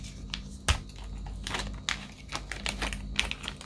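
Fingers handling a small clear plastic case of spare craft-knife blades: a run of light, irregular clicks and crinkles, busiest in the second half.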